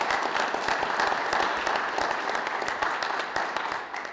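Audience applauding, many hands clapping densely. It cuts off suddenly near the end.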